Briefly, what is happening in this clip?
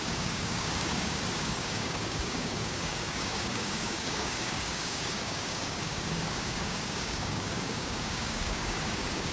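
Strong wind and ocean surf on a beach.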